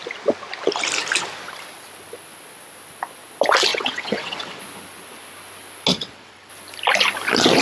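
Water splashing and sloshing against a small boat, coming in short bursts, with a sharp knock about six seconds in.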